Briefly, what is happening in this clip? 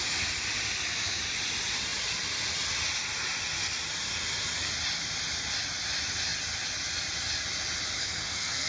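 Pressure washer's high-pressure jet blasting chewing gum off a concrete sidewalk: a loud, steady hiss with a low hum underneath.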